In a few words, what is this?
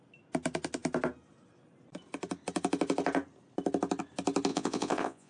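wooden mallet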